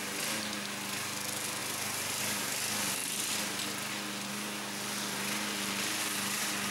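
Alpina BL 510 walk-behind lawn mower engine running steadily under load as it cuts tall, dry grass, with an even engine hum and a hiss of grass and blade noise above it.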